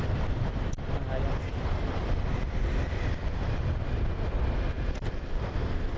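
Steady wind rumble buffeting a helmet-clipped microphone on a moving Honda scooter, with the scooter's engine and road noise underneath.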